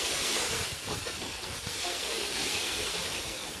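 Wind buffeting the phone's microphone: a steady rumble and hiss that rises and falls slightly.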